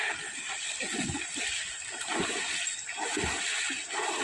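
River water splashing and churning as men swim beside a swimming bull and throw water at it, in irregular surges.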